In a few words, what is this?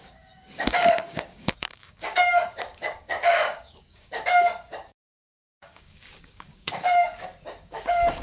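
chicken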